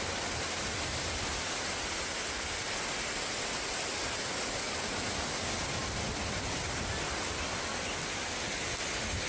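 Ocean surf breaking and washing up the beach: a steady rushing hiss over a fluctuating low rumble.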